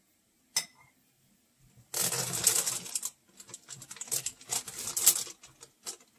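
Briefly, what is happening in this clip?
Plastic bag rustling and a spoon clicking and scraping as oyster mushroom spawn is scooped out of the bag.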